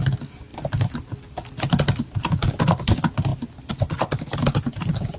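Computer keyboard being typed on: quick, irregular runs of key clicks broken by short pauses.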